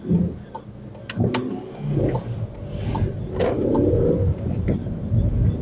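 Car cabin sound of a car pulling away from a standstill: a low engine and tyre rumble builds from about two seconds in. A few scattered sharp clicks sound over it.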